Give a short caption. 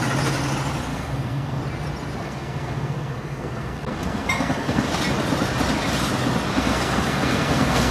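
Metra commuter train rolling past with a steady low rumble. After a break, a Metra diesel locomotive approaches and passes close by, its rumble growing louder.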